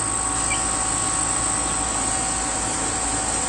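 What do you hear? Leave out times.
Steady high-pitched trilling of crickets, with a few faint short peeps from Golden Comet chicks now and then.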